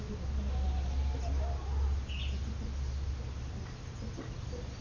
Som gravado ao lado da tela do belo galinheiro de meus avós, na faz. Chiqueirão. É possível escutar algum ruído de automóvel no fundo.
Minas Gerais, Região Sudeste, Brasil